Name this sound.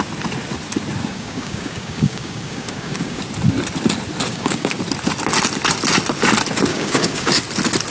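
horse hooves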